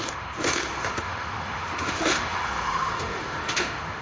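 A handful of separate metallic clinks and knocks, about five spread over a few seconds, as toolbox drawers and the loose hardware and tools in them are handled. A steady background hum runs underneath.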